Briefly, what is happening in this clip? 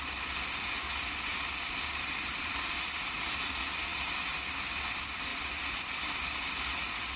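Sport motorcycle cruising at a steady highway speed: constant wind rush over the microphone with low buffeting, mixed with engine and tyre noise.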